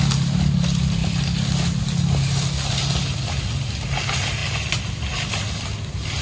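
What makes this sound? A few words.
engine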